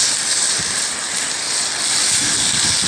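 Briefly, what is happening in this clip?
Hamburger patties sizzling in a frying pan over a wood-ember campfire.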